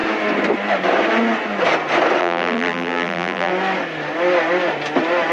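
Rally car's engine heard from inside the cockpit. The revs drop sharply at the start, then rise and fall at lower speed, with a few sharp knocks.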